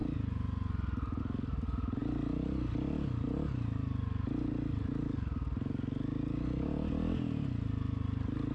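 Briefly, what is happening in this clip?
Honda CRF250F's air-cooled single-cylinder four-stroke engine running under load, its revs rising and falling with the throttle.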